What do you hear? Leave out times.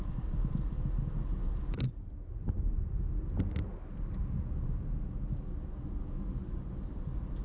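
Car driving, heard from inside the cabin: a steady low rumble of engine and tyre noise.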